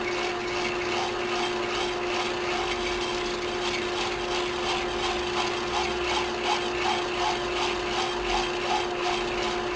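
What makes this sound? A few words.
hacksaw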